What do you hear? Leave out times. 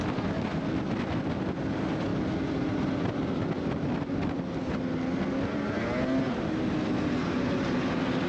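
Snowmobile engine running steadily at speed.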